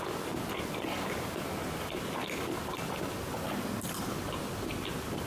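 A person chewing a mouthful of sushi close to the microphone: soft, scattered mouth clicks and smacks, with one sharper click near the end.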